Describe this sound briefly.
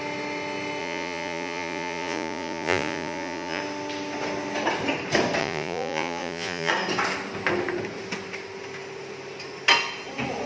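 Plastic injection moulding machines running.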